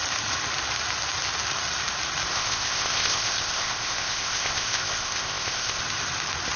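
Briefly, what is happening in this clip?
Food frying in a pan on a Trangia camping stove: a steady sizzle with scattered crackles and spits, slowly easing off in level.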